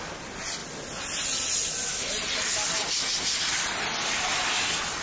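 Loud hissing, like grooming spray or blown air, swelling about half a second in, flickering at its peak and easing near the end.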